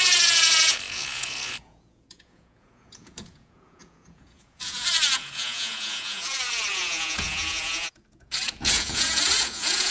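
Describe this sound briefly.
DeWalt cordless drill-driver driving screws into door latch and lockset hardware, in three long runs separated by short pauses. The motor whine shifts in pitch and sinks as the screws pull tight.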